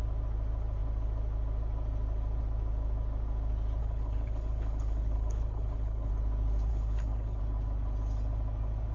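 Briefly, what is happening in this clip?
Car engine idling, heard from inside the cabin as a steady low rumble while the car stands still.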